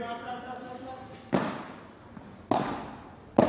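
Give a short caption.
A long padel rally.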